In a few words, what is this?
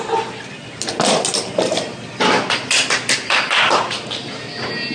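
barbell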